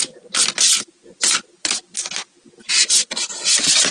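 A tarot deck being shuffled by hand: a series of short, irregular swishes as the cards slide against each other, with a longer one near the end.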